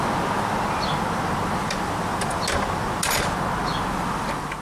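Wooden plank door being pulled shut. A few light clicks come first, then a loud clattering knock about three seconds in as the door closes against its frame.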